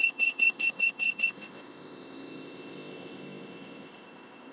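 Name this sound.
CO meter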